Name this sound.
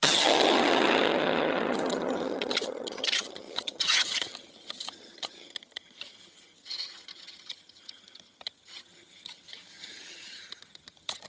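rifle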